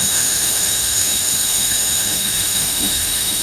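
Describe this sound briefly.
Handheld fiber laser welder running a continuous fillet weld on steel plate: a steady hiss from the welding head, with a faint high whine.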